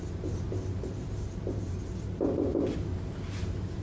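Marker writing on a whiteboard: a run of short strokes, with a quick group of three louder strokes about two and a half seconds in, over a steady low hum.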